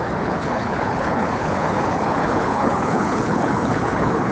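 Steady city street noise of passing car traffic, with wind rushing over the microphone.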